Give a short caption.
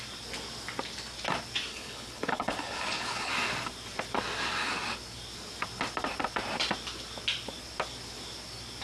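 Scattered light clicks and taps with short rustles, over a faint steady hum.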